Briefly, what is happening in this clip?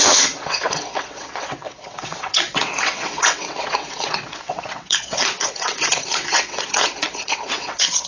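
Close-miked wet chewing with many small mouth clicks, broken by three loud slurps of curry ramen noodles.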